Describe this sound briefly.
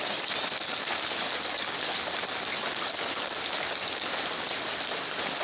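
Steady rain falling.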